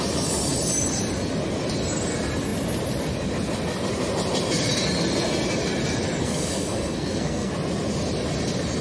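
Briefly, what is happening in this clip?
Freight train boxcars rolling past close by: a steady rumble of steel wheels on rail.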